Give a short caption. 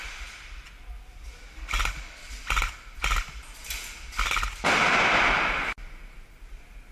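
Airsoft rifles firing full-auto bursts of rapid ticks in a large hall.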